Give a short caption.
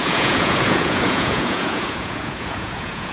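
Atlantic surf breaking on a rocky shore.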